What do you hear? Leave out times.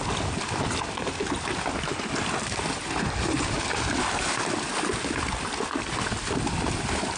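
Tennessee Walking Horses wading through a shallow, rocky stream: hooves splashing through the water and knocking on stream-bed stones in an irregular, continuous patter.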